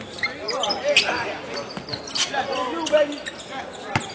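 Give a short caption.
Basketball bouncing on a hardwood gym floor with the short sharp strikes of play, under voices of players and spectators, echoing in a large gym.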